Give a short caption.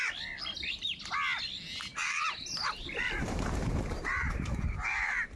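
A flock of house crows cawing over and over while crowding round food.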